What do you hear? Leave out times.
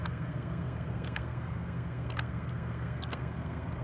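Steady low mechanical hum, with a handful of faint light clicks scattered through it.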